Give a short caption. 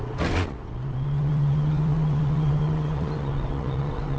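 Car engine running at road speed, heard from inside the cabin, with tyre and road noise.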